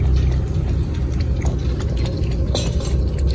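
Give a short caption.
A kitten lapping water from a plastic bucket.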